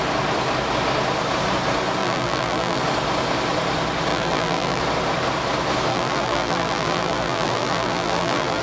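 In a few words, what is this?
truck engine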